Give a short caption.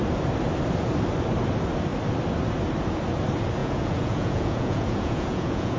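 Steady rushing noise of wind and sea surf breaking on rocks, unbroken for the whole stretch.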